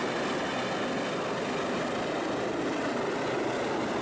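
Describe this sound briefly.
US Coast Guard MH-65 Dolphin helicopter flying low overhead and approaching, its rotor and turbine noise running steadily with a slow, sweeping shift in tone as it moves.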